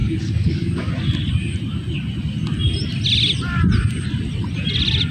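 Birds calling in the open countryside, with two loud harsh calls about three and five seconds in and fainter chirps between them. Under the calls runs a steady low rumble, with a dull thump near the four-second mark.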